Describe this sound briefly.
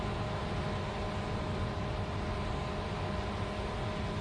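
CLAAS Lexion 750 combine harvester running under load while harvesting soybeans and unloading grain through its auger. It makes a steady, unbroken machine drone with a few constant pitched tones.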